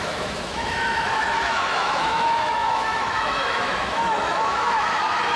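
Spectators in an indoor velodrome shouting to the riders: several voices hold long calls over a steady background of crowd noise.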